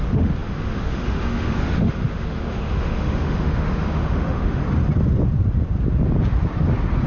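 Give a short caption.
City street ambience: steady road traffic noise with a deep low rumble and a few short thumps.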